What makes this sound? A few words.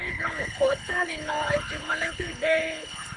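woman crying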